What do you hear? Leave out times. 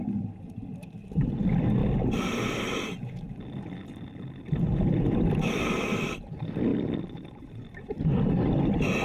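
Underwater scuba breathing through a regulator.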